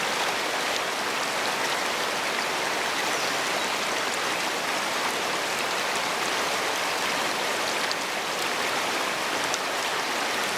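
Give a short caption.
Shallow river rapids rushing over rocks, a steady rush of water heard right at the water's surface.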